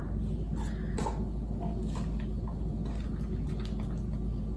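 Soft homemade ice cream being scooped with a silicone spatula and spooned into a small plastic container: quiet squishing and scraping, with a light knock right at the start and another about a second in.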